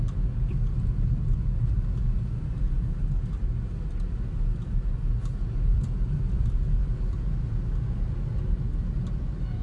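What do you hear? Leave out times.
Steady low rumble of a car driving, heard from inside the cabin, with tyre and road noise from a rough, dusty road surface and a few faint small ticks and rattles.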